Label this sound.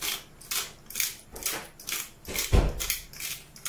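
pepper grinder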